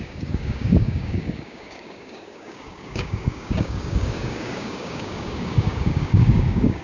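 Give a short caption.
Wind gusting against the microphone in uneven rumbling buffets, over a soft, swelling wash of sea surf.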